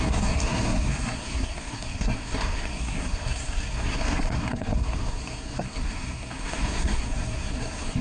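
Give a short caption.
Mountain bike riding fast down dirt singletrack: a steady low rumble of wind on the microphone and tyres on the trail, broken by frequent sharp clicks and rattles from the bike over bumps and roots.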